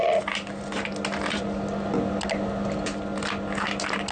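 Irregular small clicks and clatters of hard plastic and glass being handled: a StylPro makeup brush cleaning kit (glass bowl, cleanser bottle and battery-powered brush-spinning tool) being set up by hand, over a steady low hum.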